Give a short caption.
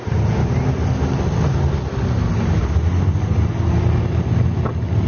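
Off-road vehicle engines revving up and down over and over in deep mud: the Argo 8x8 amphibious ATV's liquid-cooled Kohler V-twin.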